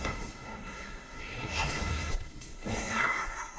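Bumps and knocks on a wooden floor, then a child's voice rising into a wavering, crying wail near the end.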